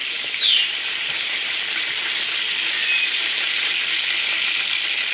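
Hot oil sizzling steadily in a cast-iron skillet as fried cube steaks are lifted out with a spatula. There is a brief high, falling squeak about half a second in.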